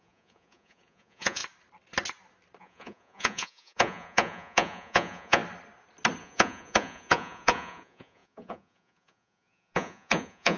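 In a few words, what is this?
nail gun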